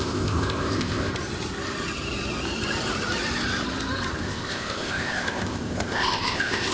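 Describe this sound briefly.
Electric motor and geared drivetrain of an RC rock crawler whining as it crawls.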